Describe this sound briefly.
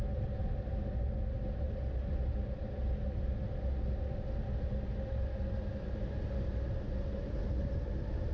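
Motor vehicle running with a steady low rumble.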